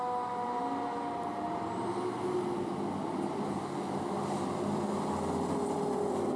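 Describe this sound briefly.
Fire apparatus siren on a passing heavy rescue truck.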